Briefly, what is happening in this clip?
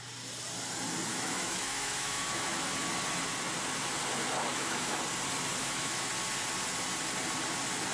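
Greenworks Pro 2200 PSI electric pressure washer spraying deck boards through a 15-degree nozzle: a steady motor hum under the hiss of the water jet striking the wood.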